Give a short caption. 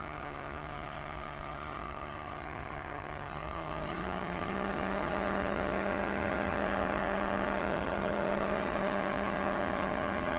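Quad City Challenger II ultralight's engine running at low power.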